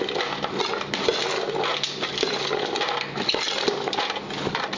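Soaked raw white beans and chopped herbs being stirred in a stainless steel mixing bowl, the beans rattling and clicking against the metal in a dense run of small clicks.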